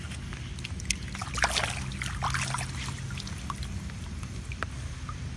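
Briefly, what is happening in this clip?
Muddy puddle water sloshing and splashing as hands scrub a fossil megalodon tooth clean, in short irregular splashes.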